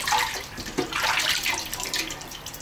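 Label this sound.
water tap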